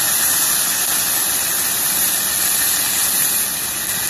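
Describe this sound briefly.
Beef tongue sizzling on a hot griddle plate, a steady hiss.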